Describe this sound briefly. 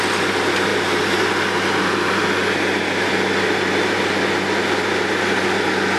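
Truck-mounted borewell drilling rig running as it drills, a loud, steady mechanical din with a low engine hum.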